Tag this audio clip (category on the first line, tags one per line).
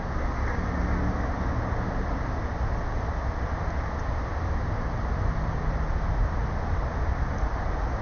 Soundscapes > Nature
nature
phenological-recording
raspberry-pi
field-recording
meadow
soundscape
natural-soundscape
alice-holt-forest